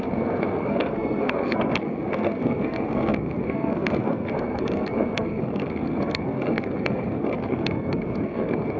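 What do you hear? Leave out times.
Steady wind rush and road noise picked up by a camera on a moving road bicycle, with scattered small clicks.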